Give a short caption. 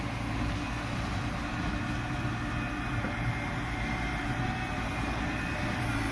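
Steady low rumble of a vehicle engine running.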